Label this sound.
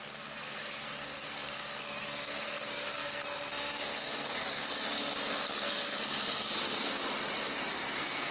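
track maintenance machine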